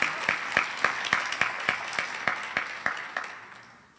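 Audience applauding, with one pair of hands near the microphone standing out at about three claps a second; the applause dies away near the end.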